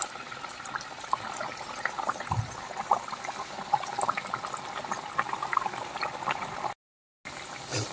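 Hot oil sizzling and crackling in a kadhai as bajra (pearl millet) mathri discs deep-fry, a steady bubbling hiss dotted with many small pops. The sound drops out for about half a second near the end.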